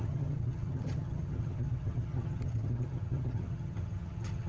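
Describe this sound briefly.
Vehicle engine and road noise from the moving vehicle carrying the camera.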